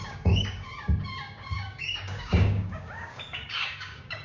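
A pet parakeet's short repeated chirping calls, each sliding down in pitch, with a few sharp thumps as it works at a plastic toy car.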